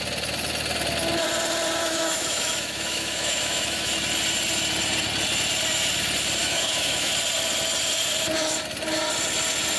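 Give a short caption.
Simplicity Sunstar garden tractor's 20 hp Kohler Magnum twin-cylinder engine running under load as the tractor drives in reverse.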